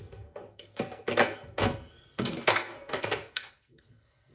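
A quick series of thunks and taps in a small room, then a brief lull about three and a half seconds in before a few more.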